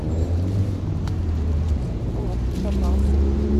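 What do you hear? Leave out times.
Road traffic: a motor vehicle engine over a steady low rumble.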